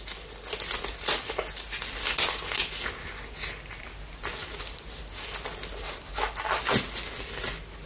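Thin disposable gloves being peeled off the hands and turned inside out: faint crinkling and rustling with a string of short, sharp crackles, the sharpest about one and two seconds in.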